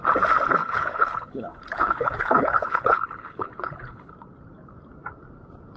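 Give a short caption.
Water splashing and sloshing beside a kayak as a hooked snapper is reeled to the side and lifted out.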